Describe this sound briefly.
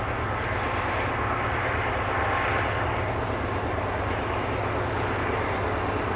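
Southern Pacific diesel freight locomotives working upgrade, their engines' steady drone growing gradually louder as the train approaches.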